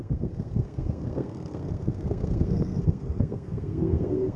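Strong wind buffeting the microphone on an open boat: a continuous low, gusty rumble.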